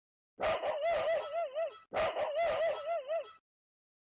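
A dog vocalising twice, two drawn-out calls about a second and a half each, their pitch wavering quickly up and down.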